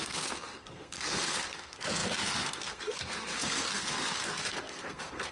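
Clear plastic wrapping crinkling and rustling in a series of bursts as it is pulled off a sword.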